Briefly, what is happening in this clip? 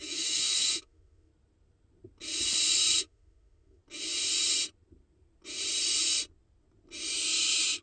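Young barn owls giving their rasping, hissing begging calls.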